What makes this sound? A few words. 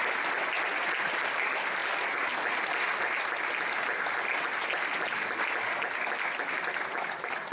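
applause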